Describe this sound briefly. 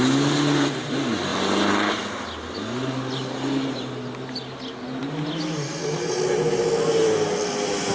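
Beetle-bodied Volkswagen slalom race car's engine revving hard, its note climbing and dropping over and over as the car brakes and accelerates between cone chicanes.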